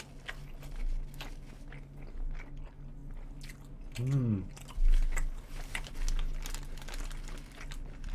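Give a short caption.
Two people biting into and chewing hamburgers close to the microphone, a steady run of small clicky mouth sounds with occasional low thuds.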